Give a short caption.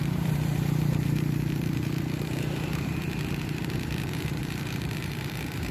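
Honda motor scooter's engine running while being ridden.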